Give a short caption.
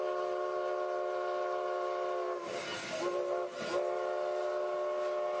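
Durango & Silverton No. 486, a K-36 narrow-gauge steam locomotive, sounding its multi-note chime steam whistle.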